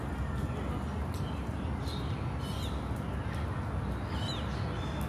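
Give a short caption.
Outdoor ambience of birds giving short scattered calls over a steady low rumble.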